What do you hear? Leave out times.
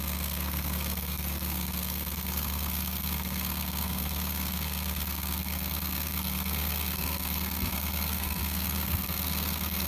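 Cyldon 13/2 model steam engine running steadily on steam on its first run after restoration, a fast, even mechanical beat from its cylinder and flywheel.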